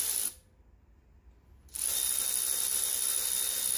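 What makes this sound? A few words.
power ratchet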